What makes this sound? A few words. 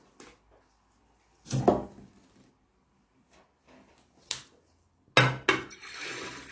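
glass jar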